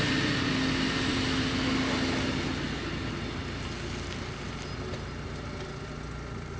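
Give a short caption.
Diesel multiple unit pulling away from the halt, its engine climbing in pitch.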